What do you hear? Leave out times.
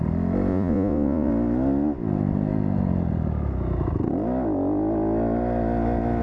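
A 2018 Honda CRF250R, a single-cylinder four-stroke motocross bike, being ridden hard on a dirt track. The engine revs up and falls back again and again as the throttle is opened and shut through the jumps and corners.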